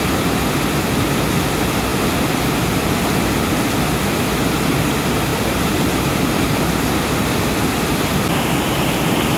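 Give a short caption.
Waterfall rushing steadily, an even, unbroken noise of falling water.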